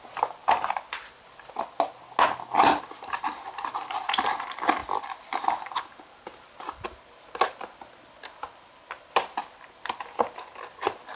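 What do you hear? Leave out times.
Cardboard box and clear plastic packaging being handled and pried at by hand: irregular rustling, crinkling and scraping with scattered sharp clicks and taps.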